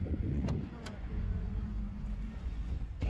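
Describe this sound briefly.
Skoda Rapid with a steady low engine hum, over which come a few sharp knocks.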